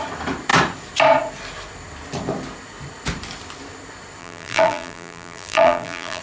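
Chef's knife halving tomatoes on an end-grain wooden cutting board: about seven sharp knocks at uneven intervals as the blade strikes the board, five of them loud.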